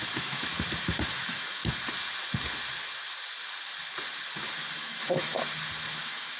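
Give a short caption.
Computer keyboard keystrokes.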